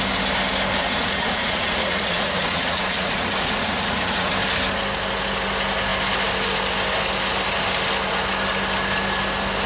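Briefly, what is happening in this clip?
Case IH 94 Series tractor running steadily, driving a flail hedge cutter that is cutting through a hedge. The sound is a dense, even mechanical noise over a constant low hum.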